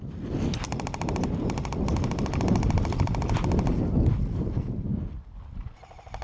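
Airsoft submachine gun firing on full auto: one long rattling burst of rapid, evenly spaced shots from about one second to four and a half seconds in, then shorter bursts near the end, over a heavy low rumble.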